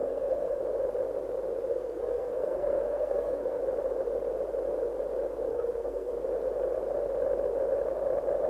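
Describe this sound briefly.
Steady wind noise, a hollow rushing that slowly swells.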